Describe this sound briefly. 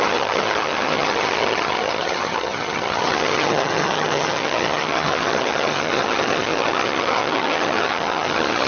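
Small waves washing against the shore.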